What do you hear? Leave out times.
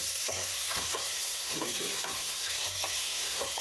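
Pieces of meat sizzling as they brown in a pot, stirred and scraped with a wooden spatula, with a steady hiss and scattered knocks against the pot.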